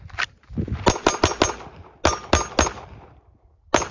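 Tisas Zigana PX9 Gen 3 9mm pistol firing in rapid strings: a fainter crack at the start, four quick shots, a pause, three more, and another just before the end.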